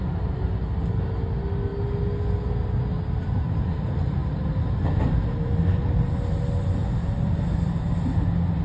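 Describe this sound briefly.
Interior running noise of a JR West 207 series 2000-subseries electric train, in the KuMoHa 207 motor car with its Toshiba IGBT VVVF inverter: a steady low rumble of wheels on rail, with faint motor tones rising slowly in pitch as the train gathers speed.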